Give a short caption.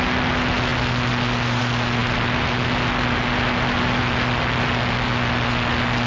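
A propeller aircraft's motor running steadily, heard from an onboard camera with heavy rushing wind noise.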